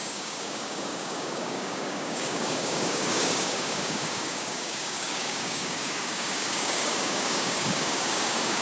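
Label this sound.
surf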